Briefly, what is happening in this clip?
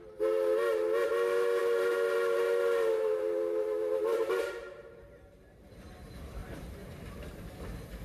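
Steam locomotive whistle, a loud chord of several notes, giving two long blasts.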